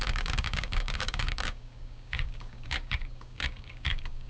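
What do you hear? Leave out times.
Monsgeek M1 aluminum gasket-mount keyboard, stock.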